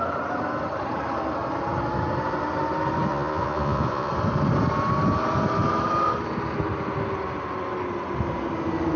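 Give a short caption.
Sur-Ron X electric dirt bike's motor and primary belt drive whining, the whine rising steadily in pitch as the bike speeds up.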